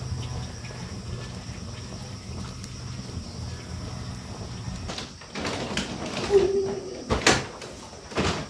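Knocks, bumps and rustles of people shifting about on a woven mat over a bamboo-slat sleeping platform, starting about four and a half seconds in after a faint steady background. A brief high sound comes about six and a half seconds in.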